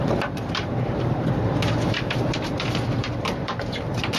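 Freshly landed dorado (mahi-mahi) flopping on a boat deck, its body and tail slapping the deck in about a dozen sharp, irregular smacks.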